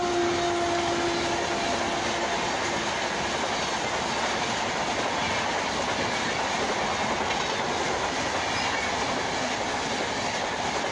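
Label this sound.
train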